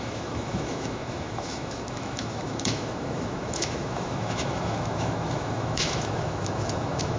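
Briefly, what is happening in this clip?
Scattered small clicks and taps of pry tools working the cracked glass digitizer loose from an iPad 2's frame.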